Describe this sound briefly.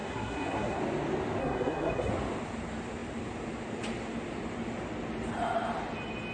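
Tokyo Metro Marunouchi Line subway train pulling out of the station, with wheel and rail rumble and a motor whine that rises in pitch as it speeds up.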